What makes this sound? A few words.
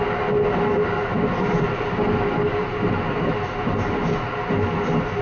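train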